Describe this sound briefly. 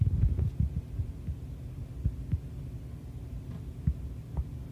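Low steady background hum with soft, irregular low thumps.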